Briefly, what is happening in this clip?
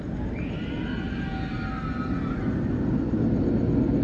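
Steel roller coaster train (the Big Apple Coaster) rumbling along its track overhead.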